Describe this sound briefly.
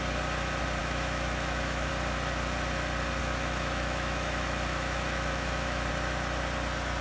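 Westinghouse WGEN12000DF dual-fuel portable generator running steadily on natural gas, its engine holding an even speed.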